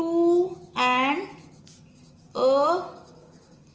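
Pen writing on paper, a faint scratching, with a woman's voice saying three drawn-out words in between.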